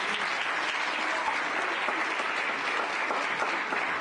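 Audience applauding: many hands clapping in a dense, steady round.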